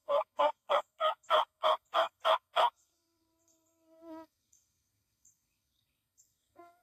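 A run of about ten loud, evenly spaced turkey yelps, roughly three a second, lasting about three seconds. Later come two short, faint buzzes.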